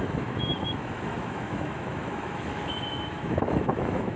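Motorcycle riding along a highway: its engine and road noise run steadily with oncoming truck and car traffic. Two short high beeps, about half a second in and about two and a half seconds in.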